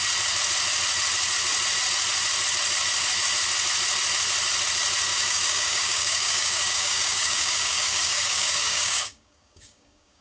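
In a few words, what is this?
air compressor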